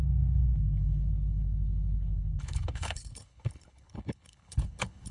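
Subaru WRX STI's turbocharged flat-four engine running, then switched off at the ignition key about three seconds in. Keys jangle on the key ring as the engine dies, and again near the end.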